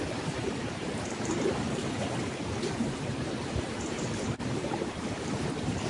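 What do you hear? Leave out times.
A fast-flowing river rushing steadily, with gusts of wind buffeting the microphone now and then.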